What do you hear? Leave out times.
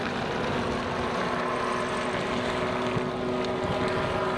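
Turbine-powered scale EC-145 model helicopter (Jakadowski Pro X turbine) flying: a steady turbine whine with rotor noise.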